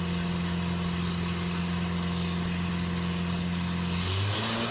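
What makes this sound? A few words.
car engine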